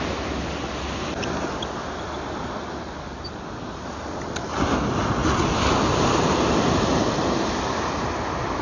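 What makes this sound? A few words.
ocean waves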